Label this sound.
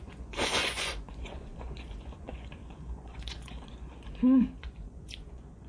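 noodle slurping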